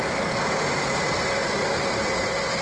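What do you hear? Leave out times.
Turboprop engines of an Airbus A400M running steadily on the ground, a continuous rush of propeller and engine noise with a steady whine over it.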